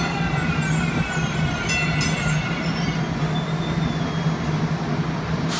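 DART electric light rail train rolling slowly past and drawing to a stop at the platform. A steady low hum runs throughout, with a faint electric whine over the first three seconds and a short hiss near the end.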